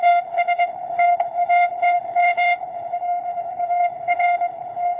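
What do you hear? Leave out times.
Morse code (CW) on the 20 m band from the speaker of a homebrew SW20 QRP transceiver: a single mid-pitched tone keyed on and off in dots and dashes over steady receiver band hiss.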